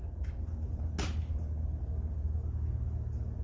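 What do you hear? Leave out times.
A pot of porridge being stirred with a wooden stick over a wood fire: a few sharp clicks, about three and well spaced, over a steady low rumble.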